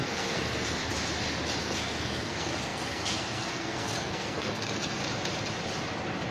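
Automatic vial inspection machine running: a steady mechanical clatter with many small clicks of glass vials knocking together as they are fed along its infeed tray.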